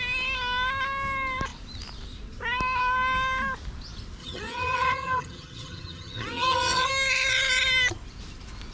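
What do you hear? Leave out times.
Tortoiseshell cat meowing repeatedly.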